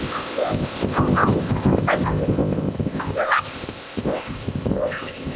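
German Shepherd whining and yipping in short high cries, over wind buffeting the microphone.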